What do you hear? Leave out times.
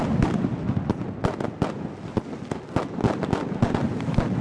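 Mascletà: an unbroken, rapid-fire barrage of firecrackers and salute shells going off too fast to count, rising and falling in waves of louder bangs.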